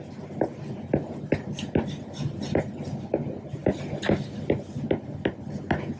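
A stylus tip tapping on a tablet's glass screen during handwriting: about fourteen faint, sharp clicks, roughly two a second, one for each stroke.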